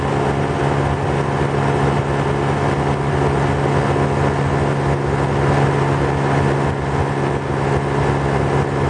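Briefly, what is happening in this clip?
Ultralight aircraft's engine and propeller droning steadily in flight at an even pitch, with wind rushing over the microphone.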